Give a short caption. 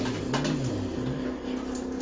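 Irregular knocks, bumps and clicks as a countertop microwave oven is pushed and shifted into place.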